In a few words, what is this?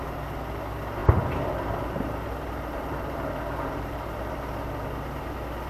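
fireworks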